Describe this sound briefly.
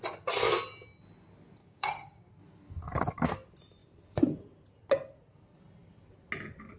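Steel kitchen vessels and a mixer-grinder jar being handled and set down: a string of separate knocks and clinks.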